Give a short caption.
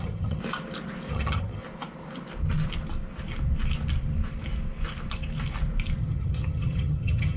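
A person biting into and chewing a crispy fried chicken sandwich close to the microphone: crunching of the breaded coating and wet chewing.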